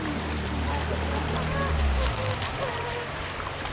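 Outdoor ambience: wind rumbling on the microphone until about two seconds in, with faint, scattered bird calls and a few sharp clicks around the point where the rumble drops away.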